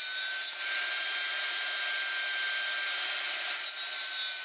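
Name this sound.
table saw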